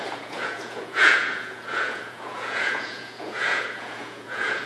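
Forceful, rhythmic breaths out from people working through kettlebell snatches, a little more than one breath a second.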